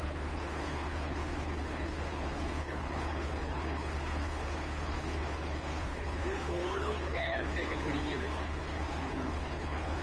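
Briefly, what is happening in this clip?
Steady low engine drone heard from inside a moving vehicle, with faint voices talking now and then.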